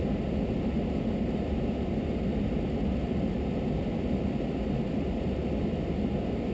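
Steady low rumble of an idling vehicle engine, unchanging throughout.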